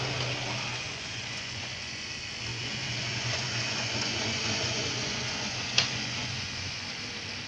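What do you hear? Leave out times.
Small electric model train running on sectional track.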